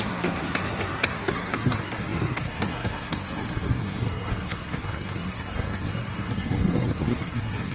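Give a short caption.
Roadside noise: a steady rumble of passing traffic with indistinct voices in the background.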